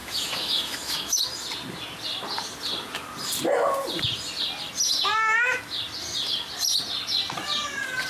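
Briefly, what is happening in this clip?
Small birds chirping over and over, many short high chirps.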